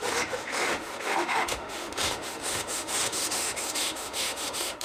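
Chef's knife sawing through a whole pineapple on a wooden cutting board, crunching and rasping through the tough rind. A few slow strokes come first, then quicker ones at about three or four a second, stopping just before the end.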